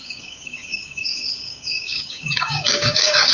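Serrated knife sawing through the skin of a red dragon fruit to cut off its end, heard as a rapid rasping cut in the last second or so.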